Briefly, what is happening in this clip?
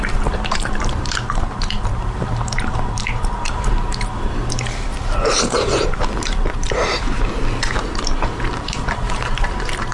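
Close-up mouth sounds of eating raw Australian lobster: biting and chewing the meat, with many small wet clicks and crackles. A few louder crackling sounds come as the lobster's shell is pulled apart by hand. A steady low hum sits underneath.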